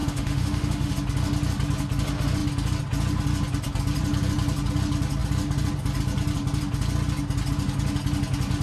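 Turbocharged Mitsubishi 4G63 four-cylinder engine of a drag car running steadily at idle, with no revving, loud and even throughout.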